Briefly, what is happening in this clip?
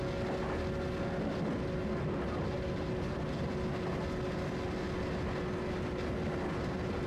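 Running noise inside a JR West 117 series electric train at speed: the steady whine of its MT54 traction motors and gears holds an even pitch over the continuous rumble of the wheels and running gear.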